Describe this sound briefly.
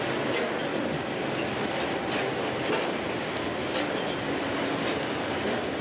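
Intermodal freight train's container wagons rolling steadily past, wheels clacking over the rail joints.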